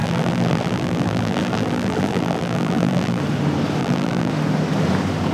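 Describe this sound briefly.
Outboard-powered center-console boats running at speed through choppy inlet water: a steady outboard engine drone over rushing water and spray.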